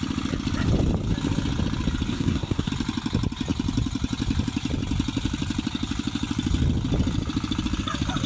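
Two-wheel walking tractor's small single-cylinder engine running steadily with a rapid, even chugging beat.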